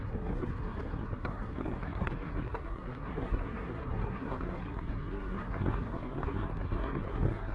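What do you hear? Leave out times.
Fat bike tyres rolling over a wooden plank bridge deck: a steady rolling noise with many small clicks as the wheels cross the planks.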